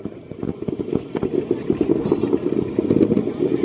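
Aerial fireworks shells bursting into crackling stars: a rapid, dense run of crackles and pops.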